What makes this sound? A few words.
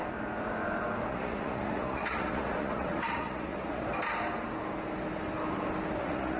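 metal knocks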